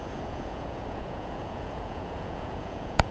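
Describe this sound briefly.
Steady rush of wind and water noise from a fishing boat running under way, with wind buffeting the microphone.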